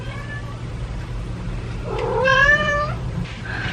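A single faint meow, as of a domestic cat, about two seconds in: one pitched call that rises and then holds for about a second.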